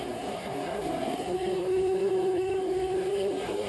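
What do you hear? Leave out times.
Limited Late Model race car's V8 engine at racing speed, heard from inside the cockpit.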